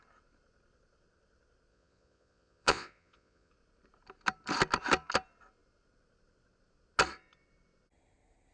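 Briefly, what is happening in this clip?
Airsoft gunfire.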